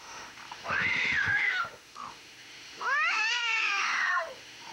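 Long-haired cat meowing loudly twice, a drawn-out call about a second in and a longer one at about three seconds: the complaint of an unhappy, angry cat.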